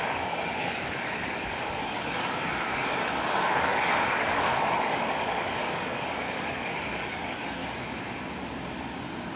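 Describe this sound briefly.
Bombardier Dash 8 Q400 turboprop taxiing, its two Pratt & Whitney PW150A engines and six-blade propellers making a steady, hissing whine.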